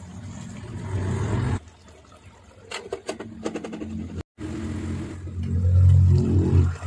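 Vegetables simmering in a pot with a low rumbling, bubbling noise, and a few quick metal clinks from the stainless pot lid about two and a half seconds in. The sound drops out for a moment just past halfway.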